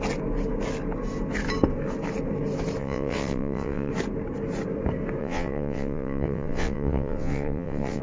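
Hands kneading soft pizza dough in a bowl: irregular soft slaps and squishes of the dough, roughly one or two a second, over a steady low hum.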